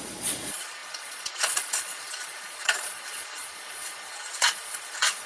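Light clicks and taps of a fibreglass circuit board and its resistor leads being handled as resistors are pushed into the board, with two sharper clicks near the end as the board is turned over on the bench.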